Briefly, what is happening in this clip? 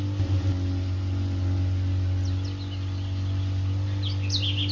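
A steady low hum, most likely the boat's motor running slowly.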